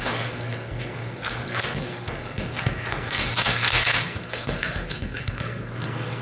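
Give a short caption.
Hands pressing and patting raw minced meat flat on oiled baking parchment.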